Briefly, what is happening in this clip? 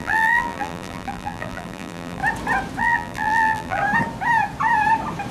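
Five-week-old Bolonka Zwetna puppies squeaking and whimpering, short high-pitched calls with bending pitch, as an adult dog tussles with them. The calls come in three spells.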